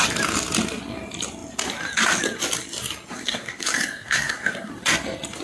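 Pani puri being eaten: crisp puri shells cracking and crunching, heard as faint scattered crackles and clicks, with one sharper crack a little over one and a half seconds in.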